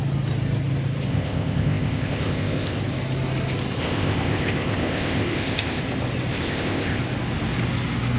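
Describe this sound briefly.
A steady low engine hum from a nearby idling engine, under a wash of outdoor background noise. The pitch of the hum shifts slightly a couple of times.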